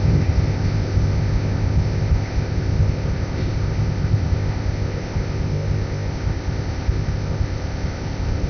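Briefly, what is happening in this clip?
Steady flight-deck noise inside an Airbus airliner taxiing after landing: the engines at idle and the aircraft's own running give a constant low rumble under an even hiss.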